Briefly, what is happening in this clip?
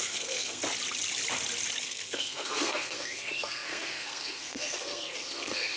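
Many birds chirping and calling, with occasional sharp clinks of steel utensils being washed and handled.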